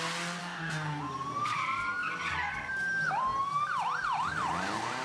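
Police car sirens sounding over moving cars: a tone that rises slowly and drops, rises again, then switches to a fast yelping warble of about four cycles a second near the end. The sound cuts off suddenly just before the end.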